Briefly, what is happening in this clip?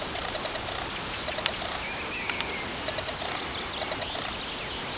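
Wild birds singing over a steady outdoor hiss.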